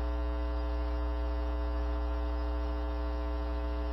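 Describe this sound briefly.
Steady, faint electrical hum with a stack of evenly spaced overtones, unchanging throughout; no other sound.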